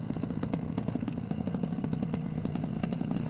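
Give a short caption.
Yasuka petrol brush cutter running at high revs, its note wavering as it cuts.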